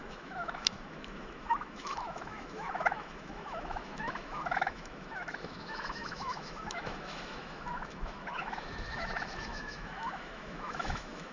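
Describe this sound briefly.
A flock of turkeys giving many short, overlapping calls as they forage.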